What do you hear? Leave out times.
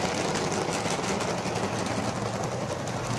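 Lima OO-gauge Class 20 model diesel locomotive running on the track.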